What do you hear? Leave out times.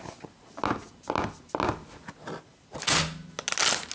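Several sharp thunks.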